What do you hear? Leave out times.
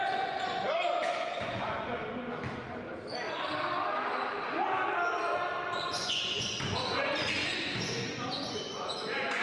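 Basketball game sounds in a gymnasium: a ball bouncing on the hardwood court among players' voices, echoing in the hall.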